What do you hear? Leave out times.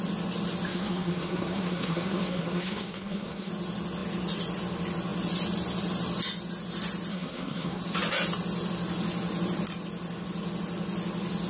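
Dishes being washed at a sink: tap water running steadily, with plates and cutlery clinking now and then. A metal spoon stirs curry in a ceramic bowl, over a steady low hum.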